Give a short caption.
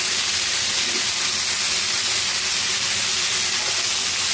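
Rugda mushrooms and onion-spice masala sizzling in oil in a frying pan with a steady hiss, stirred by a spatula that gives a few light scrapes.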